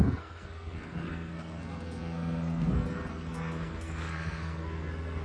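A vehicle engine idling steadily as a low, even drone, with a short loud rumble in the first half-second.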